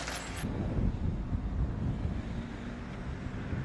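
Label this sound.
vehicle engine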